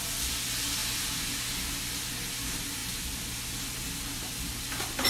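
Drained chickpeas tipped into a hot frying pan of water-cooked onions, sizzling steadily.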